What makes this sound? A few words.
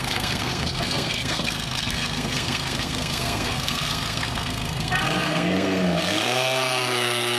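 fire pump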